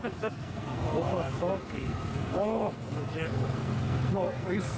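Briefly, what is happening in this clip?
Cars and pickup trucks driving slowly past with their engines running, over the chatter of a crowd.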